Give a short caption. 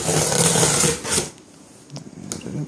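A hobby knife slicing through packing tape along the seams of a cardboard box, in several scratchy strokes. A man's low wordless vocal sounds come with some of the strokes.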